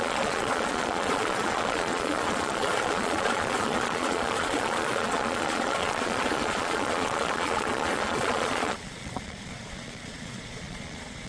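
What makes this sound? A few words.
stream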